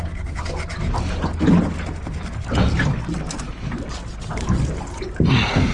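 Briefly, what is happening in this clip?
Wet squelching and rubbing of hands pulling the innards out of a large, freshly caught blue-eye trevalla, in short irregular strokes over a steady low hum.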